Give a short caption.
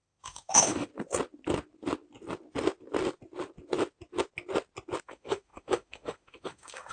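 Close-miked crunching of crispy boneless fried chicken being chewed.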